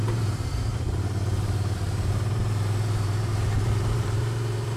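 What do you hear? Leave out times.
Off-road side-by-side's engine running while driving on a dirt road, with a steady engine note.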